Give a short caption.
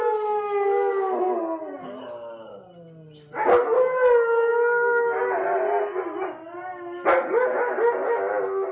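Dog howling, a run of long howls with short breaks between them, many trailing off downward in pitch, set off by the noon tornado sirens.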